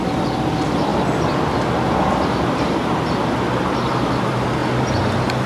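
Motor scooter running while being ridden: a steady rush of road and wind noise over a low engine hum that strengthens slightly in the second half.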